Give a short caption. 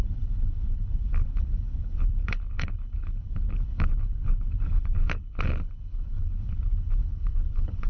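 Low rumble of a car driving in stop-and-go traffic, engine and road noise heard from inside the cabin.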